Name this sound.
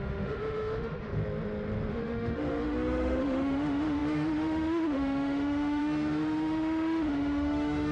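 race car engine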